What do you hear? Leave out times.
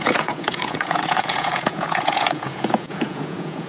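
Hands unpacking and handling clear plastic storage containers with push-button lids.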